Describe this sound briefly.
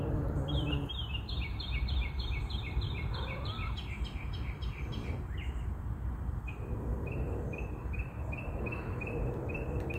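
Birds chirping in repeated runs of rapid high notes.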